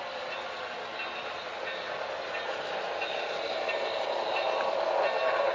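Model trains running on the track: a steady rolling rattle of small wheels and motors, growing louder over the last few seconds as the cars come closer.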